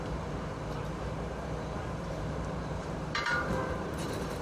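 A metal grill grate set down onto a charcoal burner: a sharp double clank about three and a half seconds in, with a brief metallic ring. A steady low rumble runs underneath.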